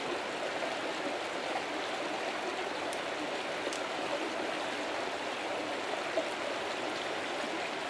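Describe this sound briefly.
Brook water running steadily, an even rushing hiss.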